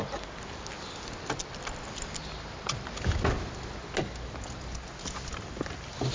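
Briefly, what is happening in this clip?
Car keys jangling with a few sharp clicks and knocks.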